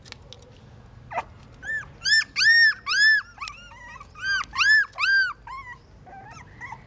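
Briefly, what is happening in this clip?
Young puppies whining and crying, a run of short, high, arched squeals that come in bouts with pauses between them.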